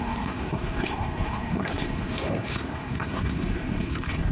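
Raw mutton legs being handled and pushed into a large aluminium pot, with wet meat sounds and scattered light knocks and clicks against the metal.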